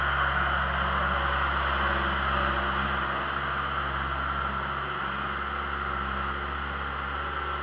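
Steady hiss over a low, even hum of a distant engine running.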